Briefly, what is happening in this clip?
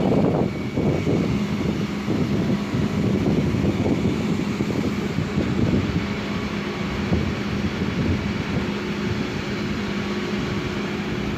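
Marble cutting saw running steadily with a constant hum, its blade grinding through a marble slab.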